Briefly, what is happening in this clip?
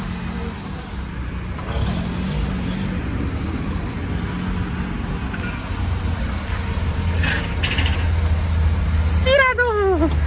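Engine of a lowered Chevrolet Prisma running as the car creeps along at low speed.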